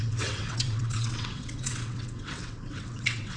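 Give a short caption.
People eating.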